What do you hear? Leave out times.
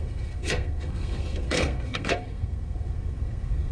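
A few short taps and scrapes as a pen draws layout lines on aluminium sheet against a small square.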